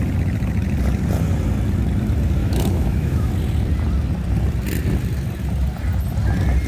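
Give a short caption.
Steady low rumble of motor vehicle engines running.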